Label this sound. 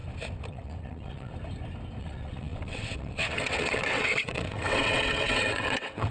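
boat motor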